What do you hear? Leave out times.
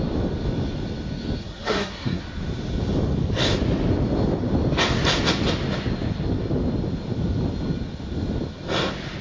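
Steam locomotive working slowly.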